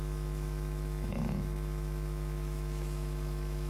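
Steady electrical mains hum with its overtones, carried through the sound system, with one short, soft sound about one and a half seconds in.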